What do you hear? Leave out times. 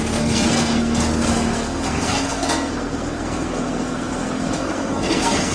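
Bus engine heard from inside the passenger saloon, running as the bus drives.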